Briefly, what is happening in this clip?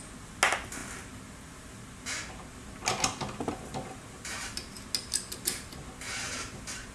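Irregular metallic clinks, taps and short scrapes as steel parts and a hex key are handled and fitted during hand assembly of a Lindova air tool.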